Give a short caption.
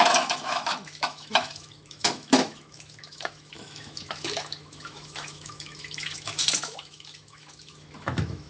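Clicks and knocks of a spoon in a nonstick frying pan of heating oil.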